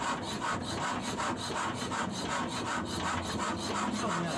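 S1115 single-cylinder diesel being turned over without firing: an even rasping chuff about four times a second. It will not start, and the fuel injection is suspected of not delivering diesel.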